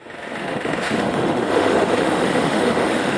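John Deere compact utility tractor's diesel engine idling steadily.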